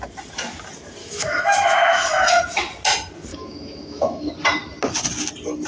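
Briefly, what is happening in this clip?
Plastic toy spatula and toy cookware clicking against a small plastic toy frying pan.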